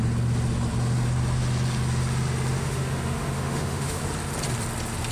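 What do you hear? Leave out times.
Road vehicles on wet pavement.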